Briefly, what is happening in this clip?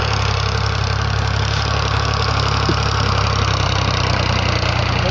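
A motor running steadily, a continuous mechanical drone with a strong low hum.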